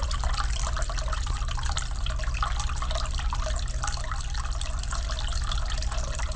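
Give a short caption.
Tabletop water fountain running: water trickling steadily from one poly-resin vase into the next and splashing into the basin below.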